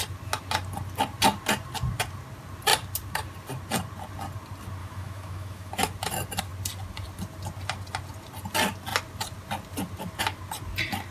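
Wooden spoon pressing grated tomato pulp through a stainless steel mesh strainer, making irregular light clicks and scrapes against the mesh, over a faint steady low hum.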